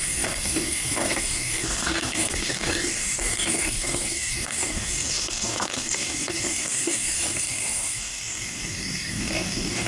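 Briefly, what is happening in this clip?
Water poured into a steel plate heaped with dry slate pencils, with a steady high hiss and trickling as it runs in among them.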